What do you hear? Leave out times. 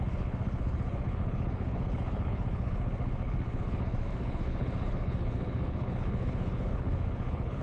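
Honda Clubman single-cylinder motorcycle engine running steadily, its pitch holding even with no revving.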